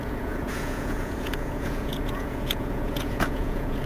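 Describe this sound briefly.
Mercedes-Benz Citaro city bus idling at a stop, a steady low engine hum, with scattered sharp clicks over it.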